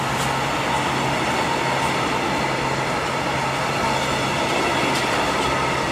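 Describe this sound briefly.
Freight train of silo tank wagons rolling past on the rails, a steady, loud rumble of wheels on track.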